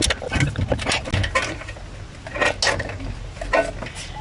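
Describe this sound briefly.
Ratchet on a spark plug socket worked by hand to loosen a spark plug: irregular metallic clicks and knocks of the tool, with hand and tool handling around the engine.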